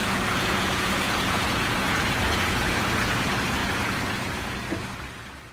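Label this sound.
ambient noise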